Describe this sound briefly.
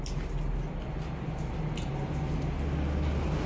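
Soft wet chewing and mouth sounds of someone eating a mouthful of bún bò Huế rice noodles, with a few small clicks.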